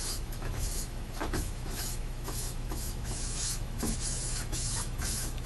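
A hand rubbing and pressing along the edge of a marker board panel in its frame: quick scratchy strokes, about three a second, with a couple of light knocks.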